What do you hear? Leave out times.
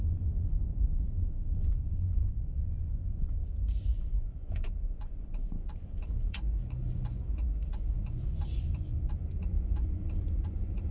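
Car driving at low speed: a steady low rumble of engine and road noise.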